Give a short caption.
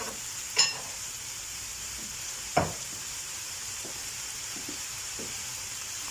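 Diced onions and bell peppers sizzling steadily in a frying pan while a wooden spoon stirs them, with scattered clicks of the spoon against the pan.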